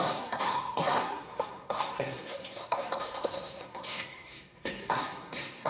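Metal trowel scraping and knocking against a metal mixing basin as cement and water are mixed by hand, in irregular strokes a few times a second with a brief metallic ring after some of them and a short lull before the end.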